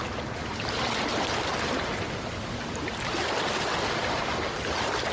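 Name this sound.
waves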